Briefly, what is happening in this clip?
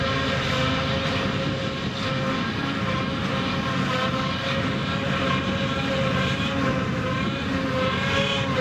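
John Deere 7450i self-propelled forage harvester running under load while chopping field grass, with a tractor and trailer driving alongside it. The result is a steady, loud machine drone whose whine wavers slightly in pitch.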